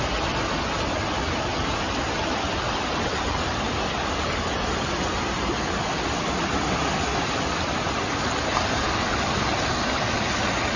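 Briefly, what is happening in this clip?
Water gushing from a burst water main: a steady, loud rushing roar of spraying water and flowing floodwater.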